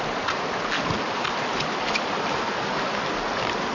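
Shallow river running over rocks and riffles, a steady rushing, with a few short sharp clicks in the first half.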